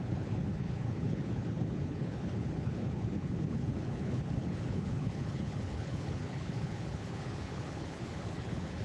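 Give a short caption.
Floodwater pouring over the full width of a concrete dam's spillway in a heavy, steady rush, mixed with wind rumbling on the microphone.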